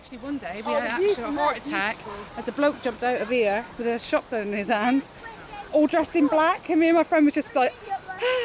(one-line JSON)
{"title": "Efford Walk Two: Rabbiting man - Rabbiting man", "date": "2010-09-24 16:30:00", "latitude": "50.39", "longitude": "-4.10", "altitude": "82", "timezone": "Europe/London"}